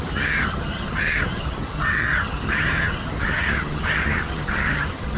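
A bird calling over and over, about nine short calls evenly spaced at roughly one and a half a second.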